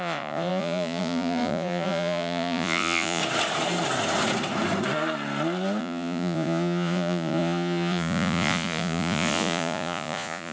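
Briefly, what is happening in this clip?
Rally cars taking a corner one after another, each engine revving up and down through gear changes with rising and falling pitch.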